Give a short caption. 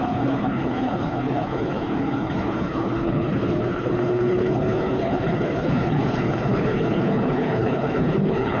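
Running sound heard inside the trailer car of a JR Shikoku 6000 series electric train as it gathers speed.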